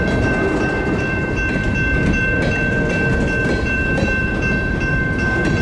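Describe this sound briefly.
Freight train of open-top coal cars rolling steadily past a grade crossing, the wheels rumbling and clattering over the rails. A steady high-pitched tone runs unbroken throughout.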